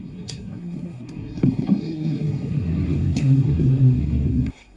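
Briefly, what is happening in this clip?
Close-up eating sounds of people eating rice and meat by hand: chewing, lip-smacking and many small mouth clicks.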